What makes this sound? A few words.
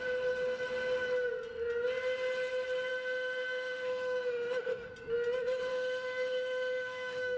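steam whistle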